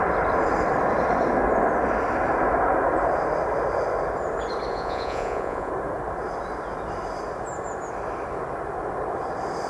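Airbus A330 jet engines at takeoff thrust as the airliner lifts off and climbs away: a steady roar that slowly fades as it gains height.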